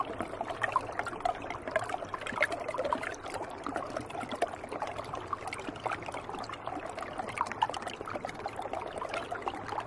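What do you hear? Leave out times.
Shallow, partly iced-over stream trickling over rocks: a steady babble of many small splashes.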